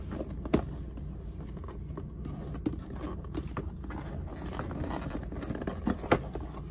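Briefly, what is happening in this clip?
A blank white cardboard box being handled and slid about on a tabletop: soft rubbing and scraping of card, with a few sharp light taps.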